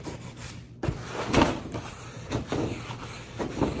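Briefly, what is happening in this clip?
Plastic scraper burnishing a sheet of paper pressed onto inked stencils to pull a print.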